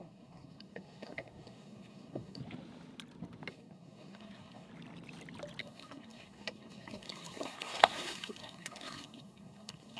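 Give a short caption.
Boat engine idling with a steady low hum while small clicks and knocks come off the gunwale.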